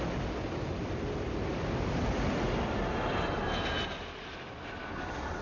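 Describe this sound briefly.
Twin jet engines of an F-22 Raptor fighter at high power during takeoff and flight.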